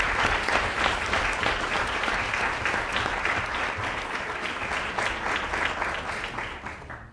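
Auditorium audience applauding, starting loud and gradually fading away near the end.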